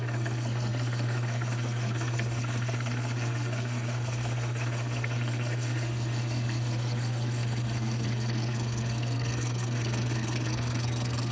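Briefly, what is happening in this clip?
Metal lathe running under power with a strong steady hum, turning a chainsaw cylinder on a mandrel while cutting down its base extension.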